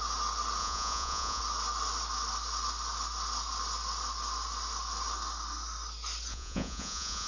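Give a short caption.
A steady hiss with a few sharp instrument clicks.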